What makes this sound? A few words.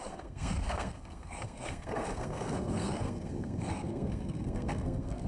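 wind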